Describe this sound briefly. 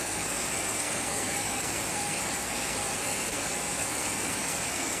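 Combine harvester at work, its engine and harvesting machinery running steadily: a constant, even drone with a steady low hum and a faint high whine.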